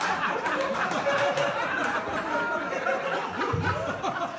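A group of men laughing hard together, several voices overlapping in loud, continuous laughter.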